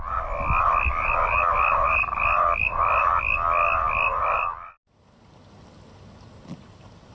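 An animal call: a rapid, even series of croaking pulses, about three a second, lasting about five seconds and then cutting off abruptly. A faint steady hiss follows.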